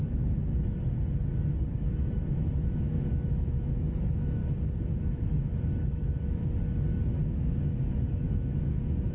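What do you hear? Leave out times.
Steady cabin roar of a Boeing 737-800's jet engines and rushing airflow, heard from a seat over the wing during the descent for landing, with a steady whining tone riding on top.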